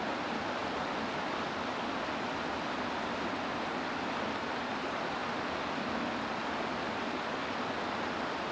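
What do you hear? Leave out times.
Steady rush of river water spilling over the edge of a low concrete weir in a thin cascade.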